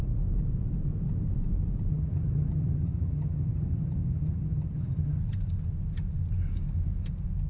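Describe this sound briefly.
Honda Clarity accelerating hard from a stop in electric (EV) mode, Normal drive setting, heard from inside the cabin.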